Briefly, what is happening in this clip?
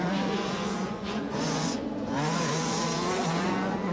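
Small 60cc two-stroke motocross bikes racing, their engines revving up and falling back again and again as the riders work the throttle through the dips and turns. More than one engine is heard at once.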